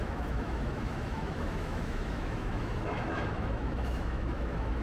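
Steady low rumble of a passing train, with a brief louder rush about three seconds in.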